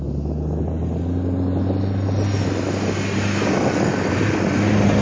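Cummins four-cylinder turbo diesel in a 1993 Ford Bronco running steadily under load as the truck drives across sand, growing louder as it approaches.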